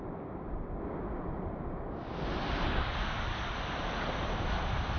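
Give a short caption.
Ocean surf washing and breaking over a rocky shore, with wind on the microphone.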